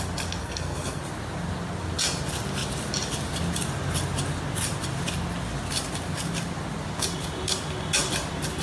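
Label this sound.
stick in soil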